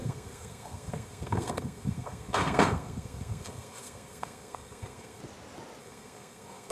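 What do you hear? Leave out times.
Beehive being opened by hand: the sheet-metal roof knocked and lifted off.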